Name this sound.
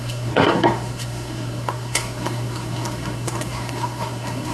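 egg cracking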